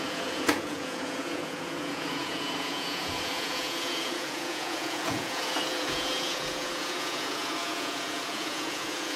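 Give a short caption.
Robot vacuum cleaners running steadily.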